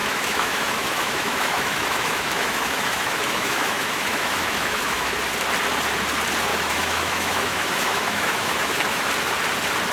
United Nations Plaza A, New York, NY, USA - Small waterfall at United Nations Plaza
Sounds of water from a small waterfall at 845 United Nations Plaza.